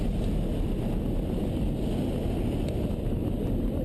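Steady loud rumble of a jump plane's engine mixed with rushing air, heard from inside the cabin at the open door.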